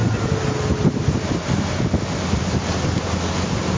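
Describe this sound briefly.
Towing motorboat's engine running at speed, with the rush of the wake and wind buffeting the microphone.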